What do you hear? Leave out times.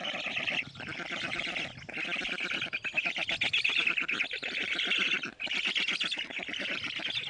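Many birds calling at once in a dense, continuous chatter that swells and dips in loudness.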